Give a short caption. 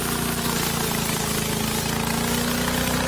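Engine of a tracked remote-control mower running steadily as it drives through and cuts thick weeds.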